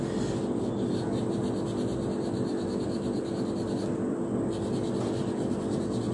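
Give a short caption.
Coloured pencil scratching on paper as a ring on a worksheet is shaded in with steady back-and-forth strokes, over a steady low background hum.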